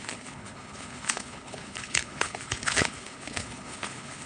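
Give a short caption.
Delivery packaging being unwrapped by hand, crinkling and tearing in scattered short crackles.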